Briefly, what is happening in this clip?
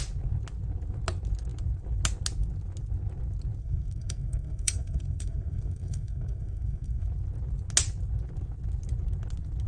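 Wood fire burning in a fireplace: irregular crackles and sharp pops over a steady low rumble of the flames.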